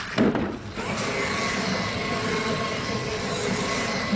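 Radio-controlled monster truck coming down hard with one sharp thump about half a second in, then its motor whining steadily as the tyres spin through loose dirt.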